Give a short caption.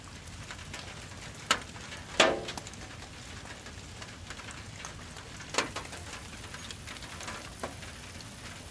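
Burning brush pile crackling.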